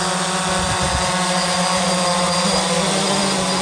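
DJI Phantom 2 quadcopter's four electric motors and propellers whining at a steady pitch as it descends and sets down on a landing board.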